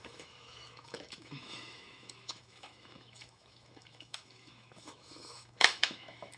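Close-up chewing and biting of corn on the cob, with many small wet mouth clicks and smacks. About five and a half seconds in comes a sharp, much louder burst, followed by a smaller one.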